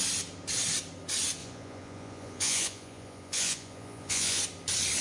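Air-fed spray gun from a Dominator stone guard kit spraying stone guard coating onto a car's underbody. It hisses in seven short bursts, one with each pull of the trigger.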